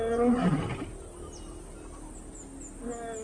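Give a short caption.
Lion roaring.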